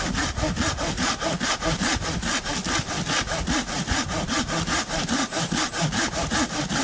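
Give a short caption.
Fiskars Xtract SW75 telescopic pruning saw cutting through a small tree trunk near its base, in quick, steady back-and-forth strokes that run on without a break.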